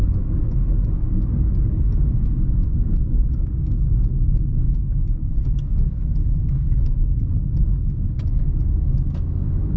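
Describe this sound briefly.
2009 Hyundai i20 with its 1248 cc engine being driven at an easy, steady pace: a steady low engine and road rumble with tyre noise, and scattered short clicks and knocks throughout.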